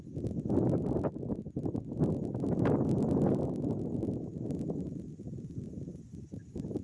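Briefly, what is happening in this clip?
Outdoor wind buffeting a phone microphone.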